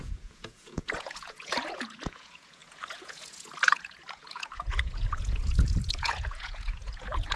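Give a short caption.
Paddle strokes in a wooden canoe: water splashing and dripping off the blade.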